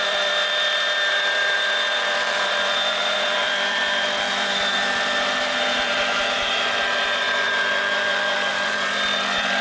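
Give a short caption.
Vario Ecureuil AS350 electric scale model helicopter in low flight: the steady high whine of its electric drive and spinning rotors, its tone shifting slowly as the helicopter moves about and turns.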